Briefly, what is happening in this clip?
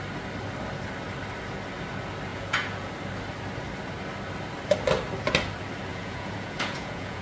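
A cooking ladle and bowl clinking and knocking against a pot of boiling soup, about eight separate clinks spread across the stretch.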